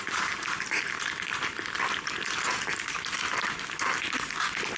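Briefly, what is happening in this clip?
Jack Russell Terrier puppies, about a month old, eating cottage cheese from plastic bowls: a constant, faint, irregular run of small wet smacks and chewing clicks.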